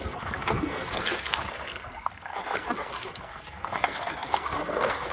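A paddle dipping and splashing in choppy lake water in repeated strokes from a paddle board, with wind rumbling on the microphone.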